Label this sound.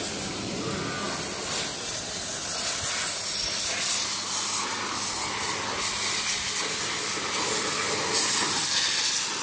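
water spray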